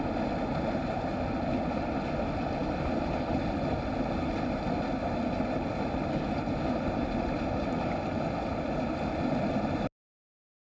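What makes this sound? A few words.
ambient noise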